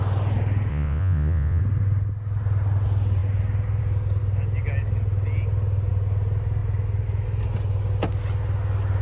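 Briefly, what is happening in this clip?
Toyota MR2 turbo's gen 4 3S-GTE turbocharged four-cylinder idling steadily through an aftermarket cat-back exhaust, a loud, even low hum.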